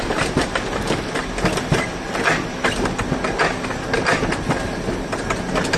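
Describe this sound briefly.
Mountain coaster sled's wheels rolling along its steel tube rail, a steady rumble.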